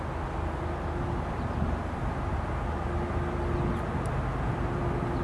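Low, steady drone of a distant freight train's diesel locomotives approaching, growing slightly louder.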